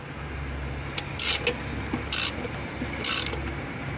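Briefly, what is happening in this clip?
Hand ratchet clicking in short runs as it is worked back and forth on a rusted, tight EGR valve mounting bolt, easing it loose without snapping it. The clicking comes in about ten brief spurts over a steady low hum.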